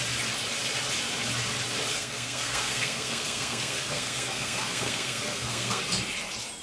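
Water running from a bathtub faucet and splashing as a dog is rinsed in the tub; the flow is shut off near the end.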